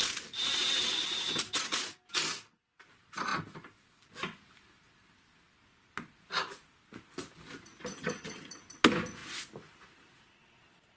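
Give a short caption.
Scattered knocks and clicks of boards and tools being handled.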